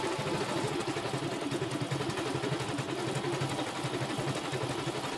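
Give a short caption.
CNY computerized embroidery machine stitching out a design.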